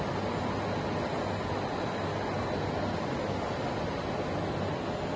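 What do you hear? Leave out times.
JC-250 EPE foam sheet extrusion line running: a steady, even machine noise with faint low hums underneath and no change in level.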